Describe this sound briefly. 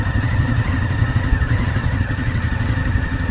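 BMW F850GS Adventure motorcycle's parallel-twin engine idling steadily.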